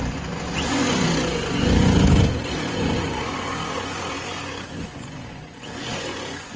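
Electric jigsaw running as it cuts through the wall for the stovepipe hole, loudest about one and a half seconds in and stopping near the end.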